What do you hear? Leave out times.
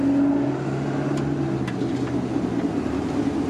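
A motor vehicle's engine running steadily, with a few faint clicks.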